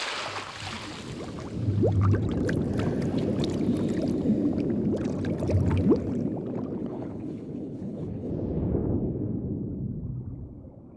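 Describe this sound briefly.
Water splashing as the divers go in.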